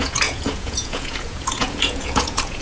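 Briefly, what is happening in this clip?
Close-miked chewing of braised pork belly and green-onion kimchi: wet mouth sounds and many small clicks.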